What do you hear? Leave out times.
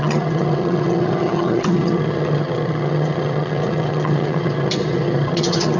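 Vintage black-and-white photobooth's machinery running: a steady electric motor hum under scattered sharp clicks and clanks from the mechanism.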